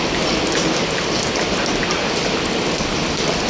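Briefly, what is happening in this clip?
Steady rain falling, with scattered drops ticking sharply through the hiss.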